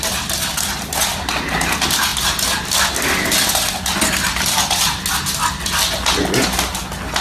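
A pug's claws clicking rapidly on a wooden floor as it runs around.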